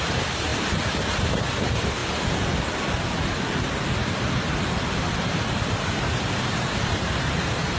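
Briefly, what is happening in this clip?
Waterfall pouring and splashing across the road onto a vehicle driving through it.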